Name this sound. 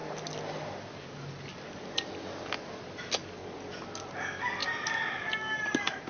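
rooster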